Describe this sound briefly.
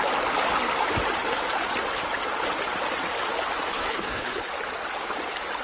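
Steady splashing of water pouring from a pool's waterfall features into the pool.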